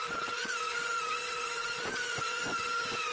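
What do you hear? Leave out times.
Electric random orbital sander running on old barn-beam wood, its whine wavering in pitch as it is pressed and moved over the block, with a steady motor hum underneath.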